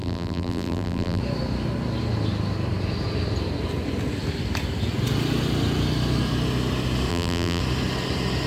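A motor vehicle's engine running steadily, a low rumble that grows a little louder about halfway through, with a single sharp click just before.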